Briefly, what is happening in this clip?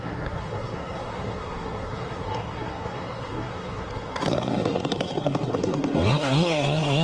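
Machinery runs steadily with a few held tones.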